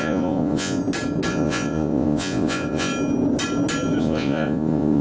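Blacksmith's hand hammer striking a bar on a steel anvil, about a dozen blows in quick runs, each with a short metallic ring, over a steady low drone.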